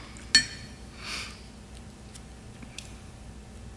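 A single sharp clink of a small hard object against a table about half a second in, followed a moment later by a soft breath of air. The rest is a quiet room with a few faint ticks.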